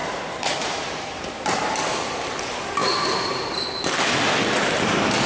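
Badminton rackets striking a shuttlecock in a rally, four crisp hits about a second apart, each ringing on in a large echoing hall.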